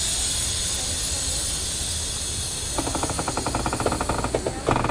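Rear air suspension of a VAZ 2107 venting air with a steady hiss as the back of the car lowers, the hiss slowly fading. About three seconds in, a rapid light ticking starts, about ten ticks a second, turning louder and more uneven near the end.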